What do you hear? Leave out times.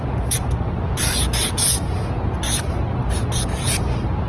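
Felt-tip marker drawing on paper: short, irregular scratchy strokes as an outline is drawn, over a low steady hum.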